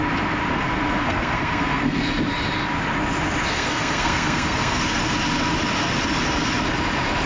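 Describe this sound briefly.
Steady, loud wind rush on the microphone of a camera riding on a road bike at race speed.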